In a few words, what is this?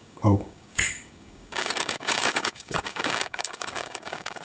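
plastic bag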